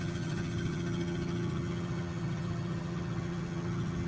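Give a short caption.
Heavy diesel engine running steadily at an even speed, a low continuous hum with no revving.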